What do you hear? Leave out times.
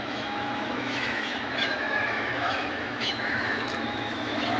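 Outdoor dawn ambience: birds chirping briefly several times over a steady low background hum.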